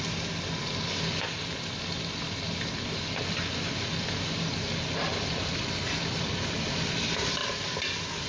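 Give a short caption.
Meat, onion, tomato sauce and freshly added tomatoes sizzling in oil in a metal pot, stirred with a wooden spoon that knocks against the pot a few times.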